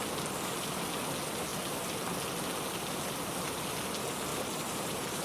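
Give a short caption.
Heavy rain falling steadily, a constant even hiss with no breaks or changes.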